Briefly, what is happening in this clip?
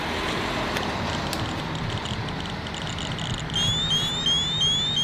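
Radiacode 103G radiation detector held against uranium-glazed tiles.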